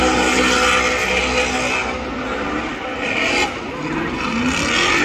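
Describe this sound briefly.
A car doing a burnout: the engine is held at high revs and rises and falls over and over as the tires spin.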